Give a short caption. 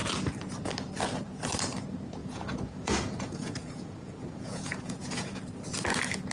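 Trading cards and their plastic packaging being handled: faint rustling and scraping in short spells, with a few sharp clicks.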